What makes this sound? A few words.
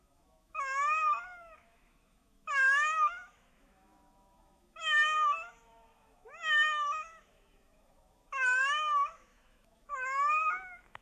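cat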